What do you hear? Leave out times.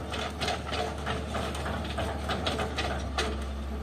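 Heavy diesel engine running steadily, with frequent irregular metallic clanks and knocks, typical of a tracked excavator working.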